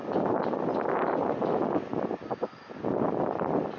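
Wind buffeting the microphone aboard a boat moving along the river, in uneven gusts that swell and fade, with a few short ticks.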